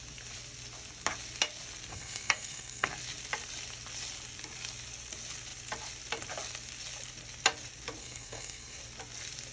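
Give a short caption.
Sliced onions sizzling in oil in a nonstick skillet, a steady hiss, with a spoon scraping and clicking against the pan now and then as they are stirred.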